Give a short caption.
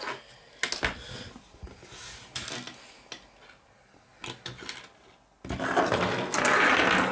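Plastic K'nex pieces clicking as rods are snapped into connectors and set down on a wooden table: irregular sharp clicks and taps.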